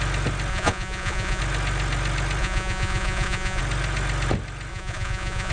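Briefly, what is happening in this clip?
BMW N52 straight-six engine idling steadily, with a fast, light ticking over the hum: the N52 hydraulic lifter tick.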